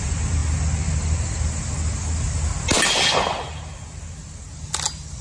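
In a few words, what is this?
rifle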